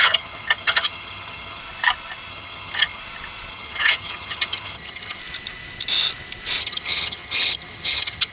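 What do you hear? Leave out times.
Wooden blocks and clamps being handled on a glue-up, with scattered small knocks and clicks.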